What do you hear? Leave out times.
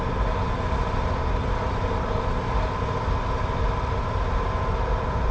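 Car driving at a steady speed: a deep road rumble under an unchanging engine and tyre drone.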